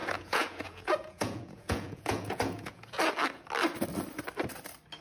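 Slime being squished and mixed by hand, giving an irregular string of sharp pops and clicks, about two a second, that stop shortly before the end.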